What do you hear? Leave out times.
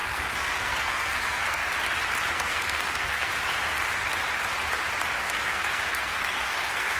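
Concert audience applauding.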